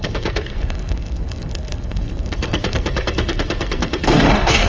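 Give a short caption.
Rapid battlefield gunfire and machine-gun fire crackling steadily in the distance.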